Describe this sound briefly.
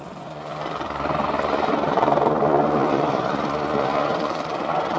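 Airbus EC120B helicopter's turbine and rotors during an aerobatic display.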